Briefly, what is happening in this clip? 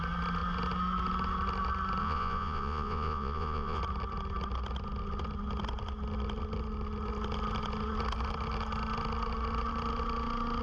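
Go-kart engine heard onboard at racing speed.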